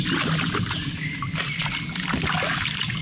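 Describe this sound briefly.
Water of a small stream trickling and splashing, with many short sharp splashes.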